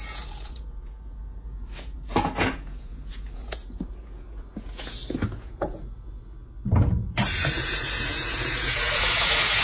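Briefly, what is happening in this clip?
Kitchen tap running water over mung beans in a metal mesh strainer, rinsing them into a bowl in a steel sink.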